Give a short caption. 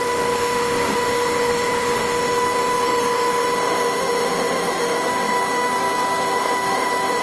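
F/A-18 fighter jet engines running on a carrier flight deck, a loud rush with a high whine that rises and falls.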